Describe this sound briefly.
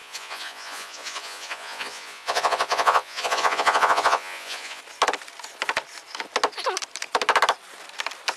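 A mallet tapping a rubber door seal back onto the metal flange of a car's door opening: many quick, light strikes in irregular runs, with short pauses between them.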